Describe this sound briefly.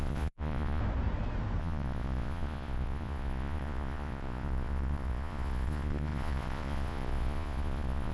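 Road traffic: a steady noise of passing cars and buses, engines and tyres.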